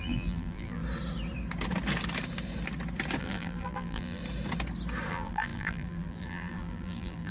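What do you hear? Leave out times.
Close-up eating sounds: biting into, tearing and chewing a whole rotisserie chicken, with scattered wet clicks and smacks and the paper napkins around it rustling, over a steady low hum inside a car.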